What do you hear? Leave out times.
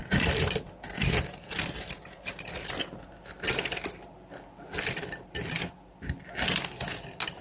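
Guinea pigs rummaging among glass marbles and small toys: irregular rustling with light clicks and clinks.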